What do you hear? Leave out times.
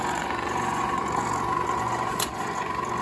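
Bell & Howell FilmoSound 16mm projector running on its newly replaced drive belt.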